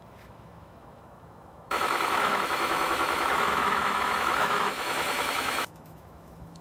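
Power drill driving a mounting screw into the wall, running steadily for about four seconds from about one and a half seconds in, then stopping abruptly.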